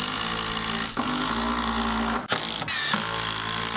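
Cordless drill/driver running at speed, driving screws into a wooden window trim board, in three runs separated by brief stops about a second in and about two and a half seconds in.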